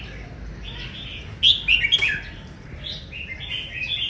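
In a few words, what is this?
bulbul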